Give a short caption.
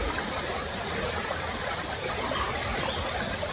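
Shallow creek running over rocks: a steady, faint rush of flowing water.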